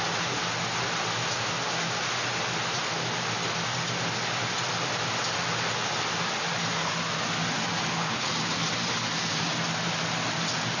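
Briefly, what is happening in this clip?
Heavy rain falling steadily, an even hiss with scattered ticks of individual drops.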